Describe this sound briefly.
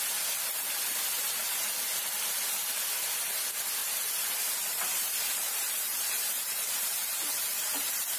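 Masala paste sizzling steadily in hot oil in a nonstick frying pan as it is fried down and stirred with a wooden spatula.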